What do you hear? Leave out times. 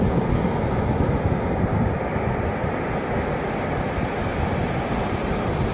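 Ocean surf breaking and washing up a sandy beach, with wind buffeting the microphone.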